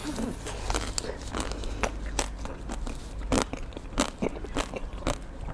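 Close-miked biting and chewing of a frozen chocolate-coated bar, with irregular crisp cracks and crunches as the hard frozen coating breaks between the teeth.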